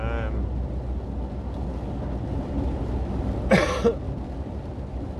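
A man coughs about three and a half seconds in, a short harsh burst with a smaller catch just after, over the steady low drone of the lorry's engine and road noise inside the cab.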